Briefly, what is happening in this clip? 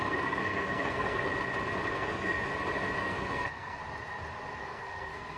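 Millrite MVN vertical mill spindle running at speed, a steady hum with a high tone.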